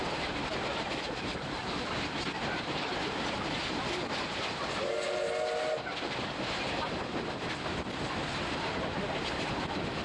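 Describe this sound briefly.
Steady running noise of a steam-hauled passenger train heard from inside an Oha 50-series coach: a continuous rumble and rattle of wheels on rail.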